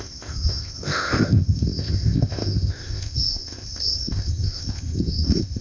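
Insects chirping in a steady high-pitched pulse, about two or three chirps a second, over a low, uneven rumble on the microphone.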